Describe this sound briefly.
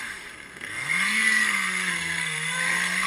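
Chainsaw revving in repeated bursts while cutting tree trunks from a lift bucket, its engine pitch swinging up and down under load, with short pauses between cuts.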